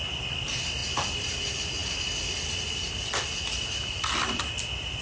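Crickets trilling steadily on one high note, with a few light clicks about one, three and a half and four and a half seconds in.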